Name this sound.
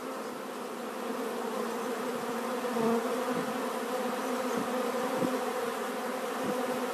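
bee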